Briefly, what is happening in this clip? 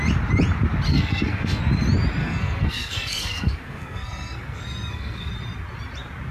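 A flock of migratory birds on a tidal mudflat calling: many short, high chirps and calls, overlapping and scattered throughout.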